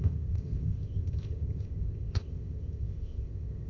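Steady low rumble of a moving passenger train, heard from inside the carriage, with two brief sharp ticks.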